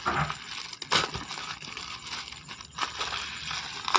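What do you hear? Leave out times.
Plastic shipping bag crinkling and rustling irregularly as hands work it open, with a few sharp clicks and knocks.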